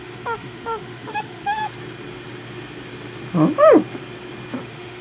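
Young miniature dachshund puppy squeaking and whimpering in a run of short high cries, then about four seconds in one louder rising-and-falling yelp. A faint steady hum runs underneath.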